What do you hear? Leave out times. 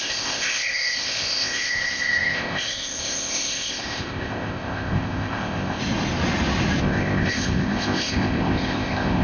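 Mixed freight train cars (tank cars, covered hoppers and boxcars) rolling past close by, their steel wheels rumbling and clattering on the rails. Brief high-pitched wheel squeals come now and then.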